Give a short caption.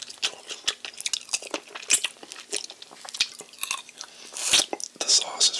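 Close-miked chewing and wet mouth sounds of eating sauce-covered buffalo chicken wings: irregular smacks and sticky clicks.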